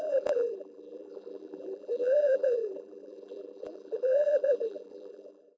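A bird calling three times, about two seconds apart: each call is a short low note that rises and then falls.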